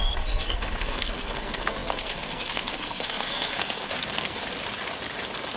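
A herd of African buffalo stampeding over dry, dusty ground: a low rumble of many hooves with a patter of individual footfalls, loudest at the start and slowly fading. Short whistled bird calls sound over it twice.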